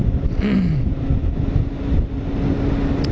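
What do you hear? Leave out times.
Motorcycle engine running under way, mixed with wind rush on a helmet-mounted action-camera microphone.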